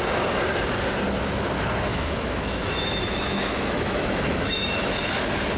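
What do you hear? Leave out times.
Double-stack container cars of a CN intermodal freight train rolling past on a curve: a steady rumble of steel wheels on rail, with brief high-pitched wheel squeals coming and going and scattered clicks over the rail joints.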